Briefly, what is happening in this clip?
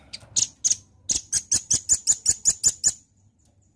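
Velvet-fronted nuthatch calling in five bursts of rapid, high, evenly repeated chips.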